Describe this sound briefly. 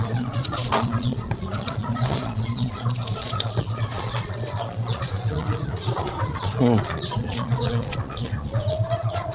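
Chickens clucking.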